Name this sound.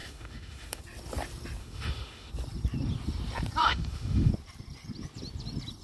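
dog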